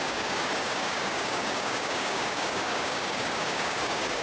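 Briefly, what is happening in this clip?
Steady rush of the Sarca, a fast alpine river: an even, unbroken roar of water.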